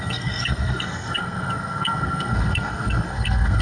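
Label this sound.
turn signal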